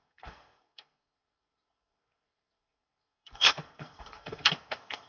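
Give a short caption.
Front door being unlocked and opened: clusters of sharp clicks, knocks and rattles of the latch and lock.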